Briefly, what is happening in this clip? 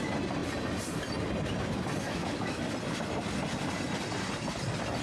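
Freight train tank cars rolling past close by, a loud, steady rumble of wheels on rail.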